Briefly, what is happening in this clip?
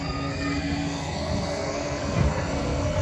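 Liebherr PR 746 crawler dozer's diesel engine running hard under load as it pushes dirt, with a steady high whine over the deep rumble and the steel tracks clanking.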